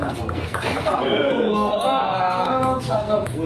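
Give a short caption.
Celluloid-type table tennis ball clicking off paddles and the table in a fast doubles rally, the hits coming at an uneven pace.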